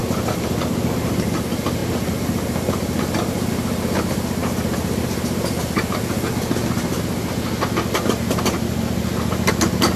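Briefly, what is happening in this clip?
Ride-on miniature train running steadily, its motor giving a low, even drone.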